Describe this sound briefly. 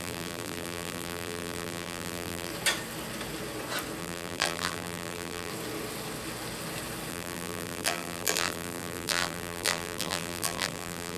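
Sausage, apple and bread-cube stuffing sizzling steadily as the last of its broth cooks off in a cast iron skillet.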